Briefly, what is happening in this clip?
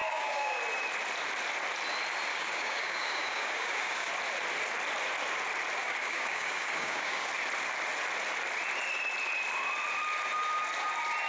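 A crowd applauding steadily.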